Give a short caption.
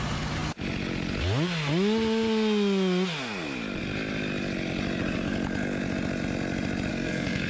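An engine idles steadily.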